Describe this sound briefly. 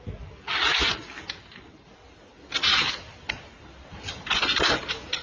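Small knife scoring through a pomegranate's rind.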